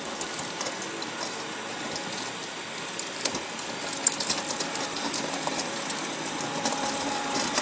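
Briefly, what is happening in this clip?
Underwater sound inside a crab pot on the sea floor: a steady low hum with scattered sharp clicks and crackles. The clicks come in small clusters.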